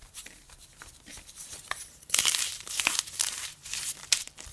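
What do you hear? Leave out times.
Soft, crispy chalk blocks crumbling and being crushed by hand in a bowl of loose powder: irregular dry crunching and crackling with a soft sift of powder.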